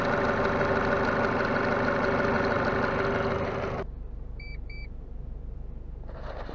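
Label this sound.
car engine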